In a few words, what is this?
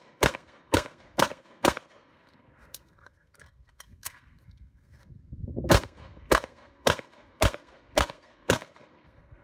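pistol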